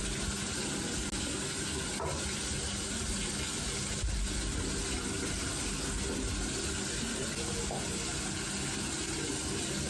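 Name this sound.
water tap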